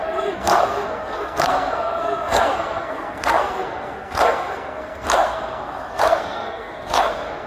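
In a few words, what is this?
chest beating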